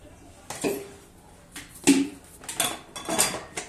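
About half a dozen short clinks and knocks of hard objects, like dishes or utensils being handled, with the loudest about two seconds in.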